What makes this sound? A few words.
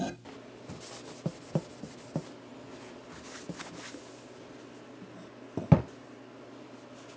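hand file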